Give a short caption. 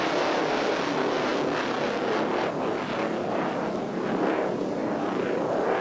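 Military jet aircraft engine noise. A low hiss opens.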